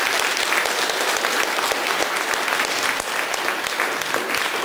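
Audience applauding: many hands clapping in a dense, steady patter that eases off slightly toward the end.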